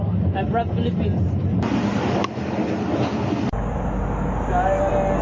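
Running noise inside a passenger train carriage with people talking, heard in short clips that change abruptly about one and a half and three and a half seconds in.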